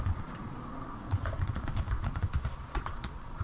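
Computer keyboard typing, faint: a quick, irregular run of keystrokes as a line of code is typed.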